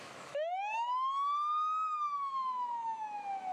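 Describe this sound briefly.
Fire apparatus diesel engines running steadily at the station.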